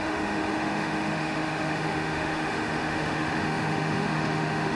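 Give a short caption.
Engine of a remote-controlled tracked slope mower running steadily at an even speed while it mows tall grass.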